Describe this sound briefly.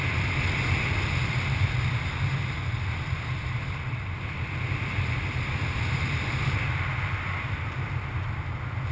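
Airflow rushing over the microphone of a paraglider pilot's harness-mounted camera in flight.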